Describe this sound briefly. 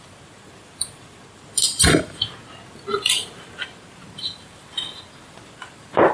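Scattered light clicks and taps from a circuit board and soldering iron being handled.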